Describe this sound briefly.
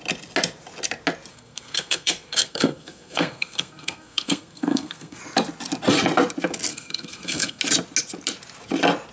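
Knife blade scraping dried Gorilla Glue out of the groove and joints of a wooden drawer part: many short, irregular scrapes with a few brief pauses. The old glue has to come off so the joints will fit back together flush.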